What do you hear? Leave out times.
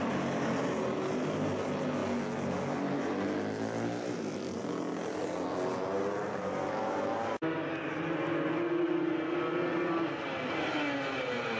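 Engines of several classic racing motorcycles at speed, passing one after another.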